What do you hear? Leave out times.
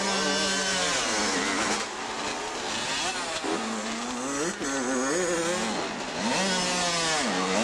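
80cc two-stroke motocross bikes revving hard and easing off around a dirt track, the pitch of several engines rising and falling as they shift and corner.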